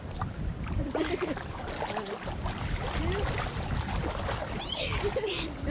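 Pool water splashing and sloshing continuously close by as two people move about in it, with a heavy low rumble under the splashing.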